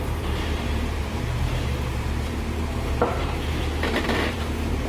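Four-door Jeep Wrangler crawling slowly over trail boulders: the engine runs low and steady, with a sharp knock about three seconds in and brief scraping crunches as the tyres climb the rocks.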